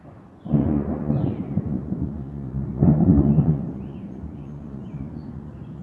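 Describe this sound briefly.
Small birds chirping over a low background hush.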